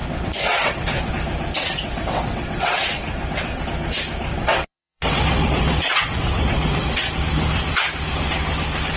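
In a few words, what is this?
hum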